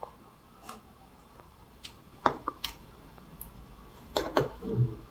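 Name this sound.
clicks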